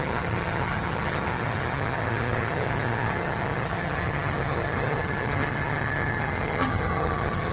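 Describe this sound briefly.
Borewell drilling rig's engine running steadily while the lattice mast is raised upright.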